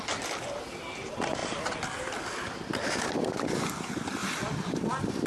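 Inline skate wheels rolling on a concrete skatepark, with several sharp knocks of the skates hitting the concrete and a louder rolling rush in the middle. Kids' voices are in the background.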